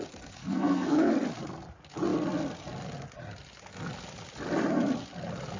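Tiger growling and roaring in several bursts as it grapples with and bites a downed prey animal; the loudest burst comes about half a second in.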